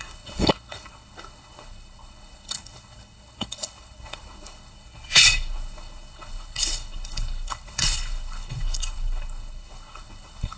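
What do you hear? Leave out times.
Close-up crunching and chewing of crisp lettuce and chicken gizzards with basil. A few sharp clinks of a metal spoon and fork on the plate come through.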